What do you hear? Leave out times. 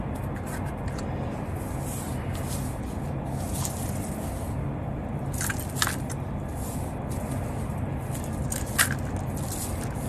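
Hands scooping loose garden soil and pressing it into a plastic bucket.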